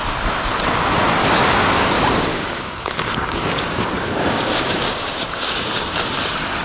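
Surf breaking and washing up the beach, with wind buffeting the microphone; the wash turns hissier in the second half.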